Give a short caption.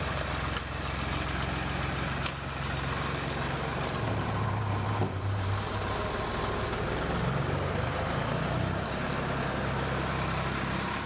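1983 Ford 2810 tractor's three-cylinder diesel engine running as the tractor backs out and drives off.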